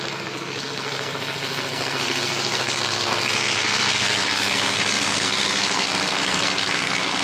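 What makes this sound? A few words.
propeller airplane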